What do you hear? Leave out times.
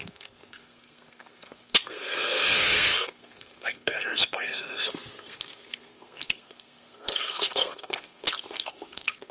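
Close-miked chewing and wet mouth sounds of eating sauce-covered buffalo chicken wings: irregular smacks and sticky clicks.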